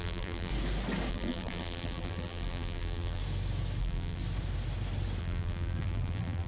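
KRDI Madiun Jaya diesel multiple unit running past and pulling away, its diesel engine giving a steady low drone that eases slightly as it moves off. A few sharp clacks of the wheels over rail joints come in the first two seconds.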